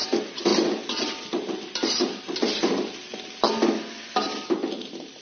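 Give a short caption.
A metal spatula scrapes and stirs cubed tempe in sweet soy sauce in a hot wok, with many quick scraping strokes.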